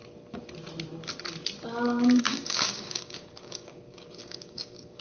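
Foil Yu-Gi-Oh booster pack wrapper crinkling as it is handled and torn open by hand: a run of crackling rustles, loudest from about one and a half to three seconds in.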